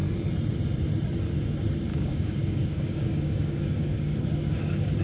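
Steady cabin rumble of a Boeing 777-300ER descending on approach, its GE90 engines and the airflow heard from a window seat inside the cabin.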